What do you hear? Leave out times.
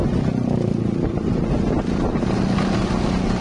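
Wind rushing over the microphone with the steady rumble of a moving vehicle on the road.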